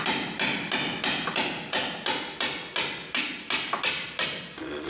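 A hammer striking metal in a steady run of about three blows a second, each ringing briefly. The blows stop a little before four and a half seconds in, and a short scrape follows.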